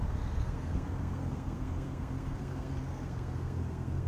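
Jet boat's engine running slowly: a steady low hum over the noise of the water.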